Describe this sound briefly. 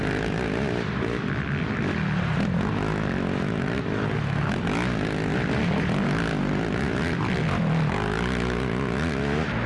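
Racing ATV engines revving hard, their pitch rising and falling over and over as the quads accelerate and back off.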